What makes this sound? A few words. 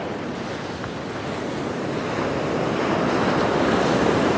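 surf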